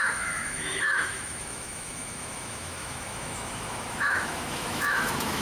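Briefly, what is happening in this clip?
Crows cawing repeatedly.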